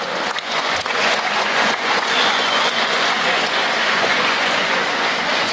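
An audience clapping steadily.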